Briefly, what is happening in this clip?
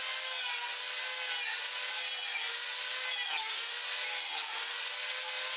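Angle grinder with a toothed wood-cutting disc running and cutting through a pine board: a steady motor whine over the hiss of the cut, the pitch dipping slightly several times as the disc bites into the wood.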